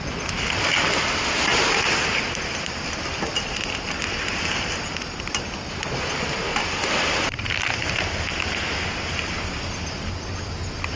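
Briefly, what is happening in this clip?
Small wood campfire crackling, with scattered sharp pops over a steady high hiss.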